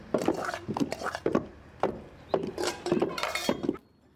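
Pestle pounding in a wooden mortar, a run of sharp knocks about two a second that drop away near the end.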